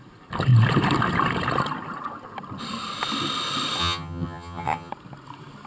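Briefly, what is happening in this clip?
Scuba diver breathing through a regulator.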